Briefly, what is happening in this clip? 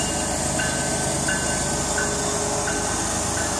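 A diesel-hauled freight train passing close by.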